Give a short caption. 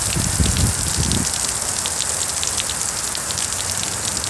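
Heavy rain falling hard, a dense steady patter of drops.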